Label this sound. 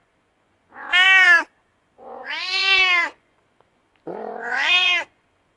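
animal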